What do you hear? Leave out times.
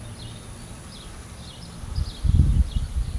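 Outdoor summer ambience.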